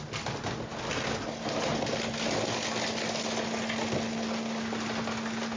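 Rear-loader garbage truck's hydraulic packer compacting trash in the hopper: a steady hydraulic hum under the crunching and splintering of cardboard and wood being crushed.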